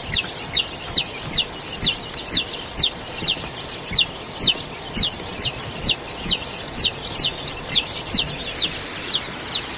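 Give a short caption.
Domestic chicks peeping steadily.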